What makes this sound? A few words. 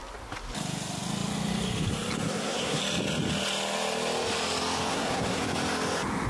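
engine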